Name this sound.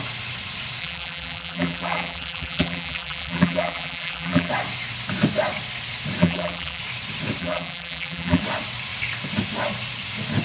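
knife chopping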